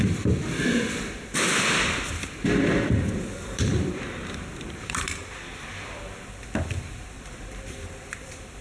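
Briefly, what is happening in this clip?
Lever grease gun being loaded with a grease cartridge by hand: irregular knocks and clatters of the metal gun parts and the plastic cartridge being handled and set down on the bench.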